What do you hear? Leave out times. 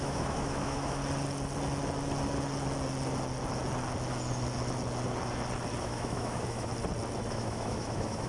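Small motorcycle engine, a Rusi Mojo 110 mini bike, running under way with wind rush on the microphone.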